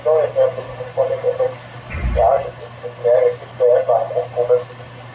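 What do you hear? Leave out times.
Speech only: a voice talking over a radio link, heard through a transceiver's loudspeaker, thin and narrow-band, with short pauses and a steady low hum underneath.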